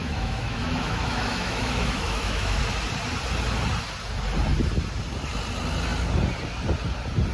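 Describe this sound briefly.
Vehicle noise: a steady low rumble.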